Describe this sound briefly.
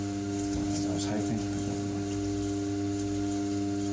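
Electric potter's wheel motor humming steadily as the wheel spins.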